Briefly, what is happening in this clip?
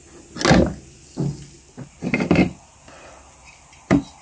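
A spring clamp and a corroded steel scabbard knocking and clattering against each other and a plastic tub as the scabbard is freed from the clamp and lifted out.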